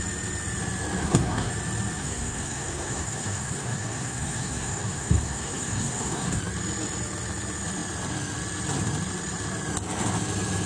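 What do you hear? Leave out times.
Small Lego electric motor whining steadily as it drives a Lego Technic model engine, its plastic gears and pistons turning; the whine dips briefly now and then.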